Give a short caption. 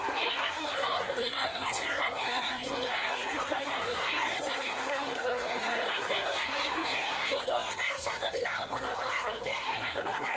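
A crowd of people shouting and arguing over one another in agitation, with several loud voices overlapping and no pause.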